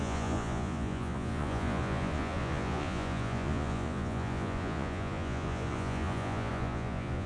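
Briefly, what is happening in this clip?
Surf washing up a sandy beach.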